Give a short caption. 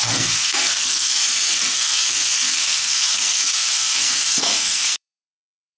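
Sliced onions, dried red chillies and curry leaves sizzling in hot oil in an aluminium kadai while being stirred, with a few clinks and scrapes of the metal spoon against the pan.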